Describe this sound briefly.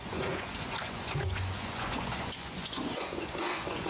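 Close-miked chewing and mouth sounds of a person eating grilled chicken, with many small clicks throughout.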